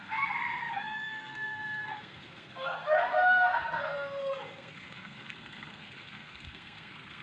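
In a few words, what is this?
rooster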